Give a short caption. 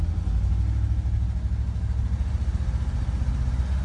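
1955 Chevy pickup's engine running as it drives slowly, heard from inside the cab, with a steady low rumble and road noise.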